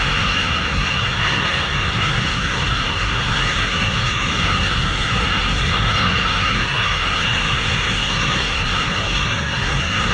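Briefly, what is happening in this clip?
Wind rushing loudly over the camera as a Suzuki SV650 is ridden at speed, with its 645 cc V-twin engine running underneath.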